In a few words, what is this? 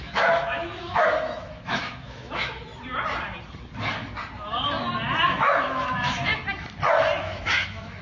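dog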